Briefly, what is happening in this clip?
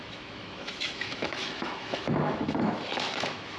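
Plastic bubble wrap and cardboard packaging rustling and crinkling as glass baking dishes are unpacked.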